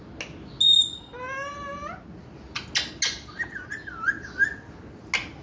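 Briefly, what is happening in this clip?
Pet parrot calling.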